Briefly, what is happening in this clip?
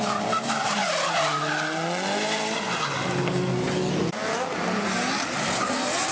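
Drift cars sliding through a corner one after another, their engines revving up and falling back again and again over the skidding squeal of the tyres.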